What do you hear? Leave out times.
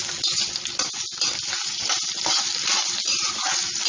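Chopped onions, curry leaves and cumin seeds sizzling in hot oil in a pan, stirred with a spoon that clicks and scrapes against the pan many times.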